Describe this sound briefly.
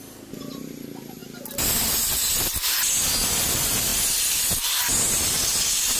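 Angle grinder with a thin cut-off disc cutting through stainless steel railing tube.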